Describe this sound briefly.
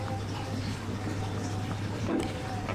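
Metal ladle clinking and scraping against the side of a pot of boiling spinach soup as it is stirred: several separate knocks.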